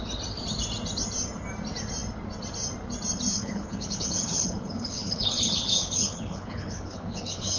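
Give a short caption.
Wild birds chirping and calling again and again, some calls gliding downward in pitch, over a steady low background rumble.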